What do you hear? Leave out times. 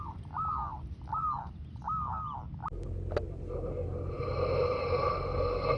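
Zebra dove calling.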